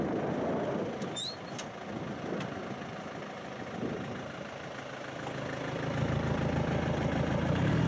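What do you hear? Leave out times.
John Deere 4700 tractor's diesel engine running.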